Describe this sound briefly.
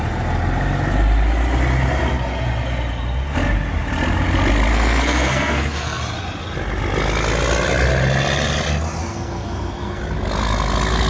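Heavy diesel trucks driving past on a busy road, with engine rumble and tyre noise swelling and fading as each one passes.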